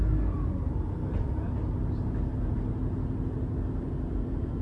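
Diesel engine of a Class 150 Sprinter diesel multiple unit running with a steady low drone that holds one pitch, heard from inside the passenger carriage.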